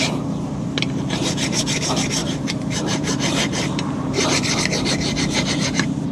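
Hand file rasping back and forth in quick strokes on a rusty brake caliper bracket. It comes in three bouts with short pauses, as the file scrapes rust and debris out of the pad abutment slots so the new pads can sit and slide freely.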